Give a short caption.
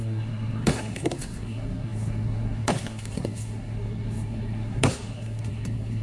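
An axe chopping into a log.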